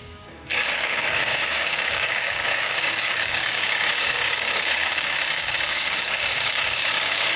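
Cordless impact wrench hammering continuously on a seized oxygen sensor threaded into an exhaust downpipe, starting about half a second in. The sensor does not come loose.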